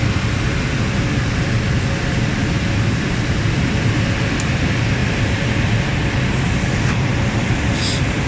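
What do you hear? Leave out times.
Steady hum and hiss of an equipment room's air conditioning and cooling fans. About half a dozen light, sharp clicks scattered through it come from fibre patch-cord connectors being handled at the ODF shelf's adapter panel.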